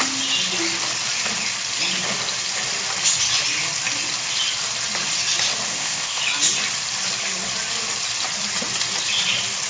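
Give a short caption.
Food sizzling in a frying pan on a gas stove while a utensil stirs it, scraping and tapping the pan.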